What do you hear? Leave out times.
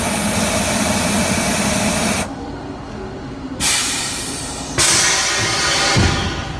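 Compressed air hissing from a horizontal splicer's pneumatic jaw mechanism as the clamping jaws work.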